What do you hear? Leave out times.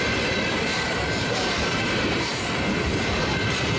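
Freight train's tank cars rolling past close by: a steady rumble of steel wheels on the rails, with occasional clicks and a faint steady high-pitched whine.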